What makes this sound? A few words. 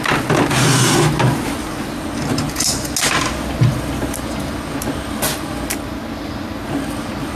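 printer parts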